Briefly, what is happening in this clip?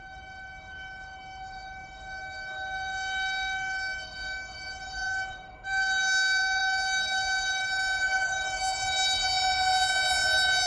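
A Vande Bharat Express train horn sounds in two long, steady blasts as the train approaches, growing louder.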